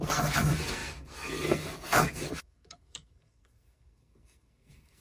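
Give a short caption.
Record No 50 combination plane cutting a groove along a board, stroke after stroke of the iron shaving the wood.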